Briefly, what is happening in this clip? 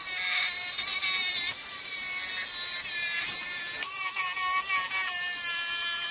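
Corded jigsaw with a metal-cutting blade sawing through a whiskey barrel's metal band.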